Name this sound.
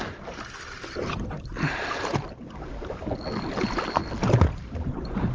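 boat hull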